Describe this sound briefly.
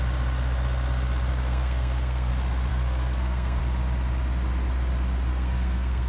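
Heavy diesel engine of a semi truck pulling a cement spreader tanker, running steadily at low revs with a deep even hum.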